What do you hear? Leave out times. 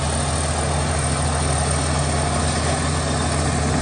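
Heavy diesel engines of earthmoving machinery, a bulldozer and dump trucks, running steadily with a low, even drone.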